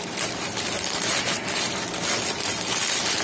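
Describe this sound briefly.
Packaging crinkling and rustling in irregular bursts as a parcel is opened by hand.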